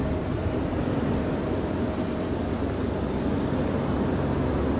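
Wind buffeting the microphone outdoors: a steady low rumble, with a faint constant mechanical hum beneath it.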